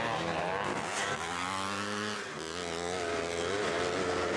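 Several motocross motorcycle engines revving up and down as the bikes ride past on the dirt track, their pitches rising and falling and overlapping.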